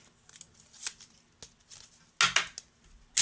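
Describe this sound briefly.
Trading cards being handled: a few soft rustles and clicks.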